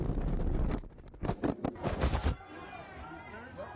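Smartphone tumbling down a stairwell: about a second of loud rushing, scraping noise, then a quick series of sharp knocks as it strikes the stairs. It cuts off suddenly, and a man's voice follows.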